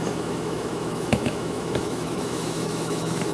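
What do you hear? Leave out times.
Steady low hum and hiss of room noise.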